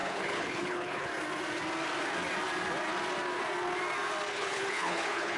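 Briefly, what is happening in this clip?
Several Mod Lite dirt-track race cars' engines running together at low speed, a steady drone of overlapping engine notes whose pitches waver slightly as individual cars ease on and off the throttle.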